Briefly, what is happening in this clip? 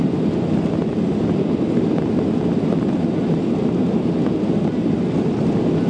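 Cabin noise of a Boeing 737-900 taking off, heard from a window seat over the wing: its CFM56-7B turbofans at takeoff thrust, with the rush of the takeoff roll carrying on into the initial climb. It is a loud, steady, low noise that holds constant throughout.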